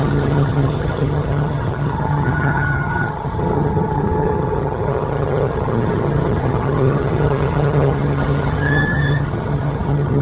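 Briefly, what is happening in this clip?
Porsche 911 Targa's flat-six engine heard from inside the car at racing speed on track. The engine pitch climbs and falls again and again over heavy road and wind noise.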